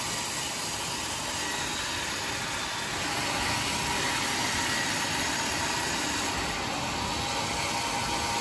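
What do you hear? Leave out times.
Band sawmill running, its blade cutting lengthwise through a large teak log with a steady mechanical noise.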